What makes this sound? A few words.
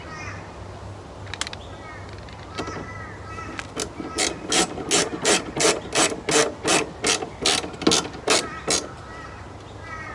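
screwdriver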